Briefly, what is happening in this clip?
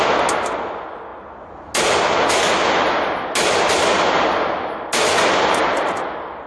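Sig Sauer P365 pistol fired about a dozen times at an uneven pace, some shots in quick pairs. Each sharp report rings on in a long echo off the concrete-block walls of the indoor range.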